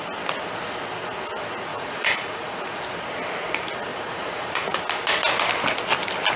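Plastic buttons of a handheld TV remote being pressed: a few single clicks spaced a second or more apart, then a quick run of clicks in the last two seconds.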